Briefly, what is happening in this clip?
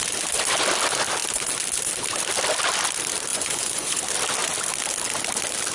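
Wood campfire crackling and popping steadily.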